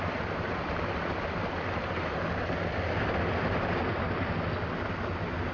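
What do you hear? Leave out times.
A small waterfall on a rocky stream, water spilling over stones into a pool.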